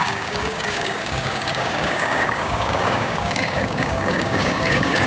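Battery-powered Thomas & Friends toy engine running along a cardboard track: its small electric motor and plastic gears whirring steadily.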